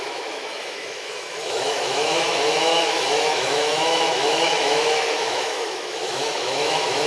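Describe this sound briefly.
A small engine running off-screen, a buzz that wavers in pitch as its speed rises and falls.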